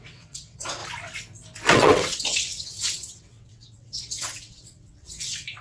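Water poured from a plastic bowl splashing over a wet baby monkey and onto a plastic stool and tiled floor. It comes in several separate splashes, the loudest about one and a half seconds in.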